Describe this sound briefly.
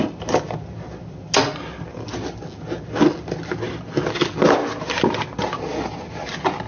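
A taped cardboard shipping box being opened by hand: tape tearing and cardboard and packing paper crinkling, in scattered sharp crackles and clicks.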